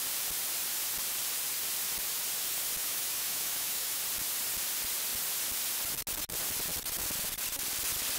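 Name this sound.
static noise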